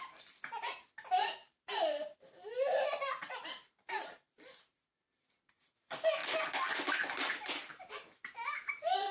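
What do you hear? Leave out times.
Toddler laughing hard in repeated fits, broken by short pauses.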